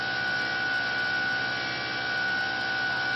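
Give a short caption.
Walinga UltraVeyor UV60 pneumatic grain conveyor running at full load while conveying seed grain: a steady high blower whine over a low motor hum, growing gradually louder.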